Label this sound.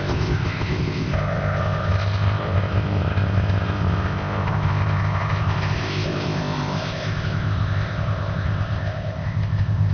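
ATV engine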